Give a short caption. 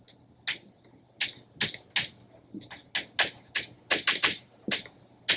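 Chalk tapping and scraping on a blackboard as words are written: a quick, irregular run of sharp little clicks.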